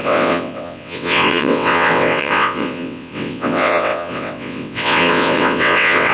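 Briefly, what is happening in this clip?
Mak mao berries clattering against a wooden pestle and the inside of a mortar.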